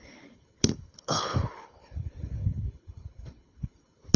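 Heavy stone brought down on a macadamia nut on a concrete slab: two sharp knocks, about half a second in and near the end, the second one cracking the hard shell.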